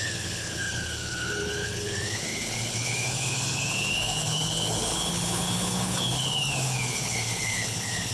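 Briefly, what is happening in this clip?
1982 UM Electrek's separately excited DC drive motor revving under its original analog Soleq controller.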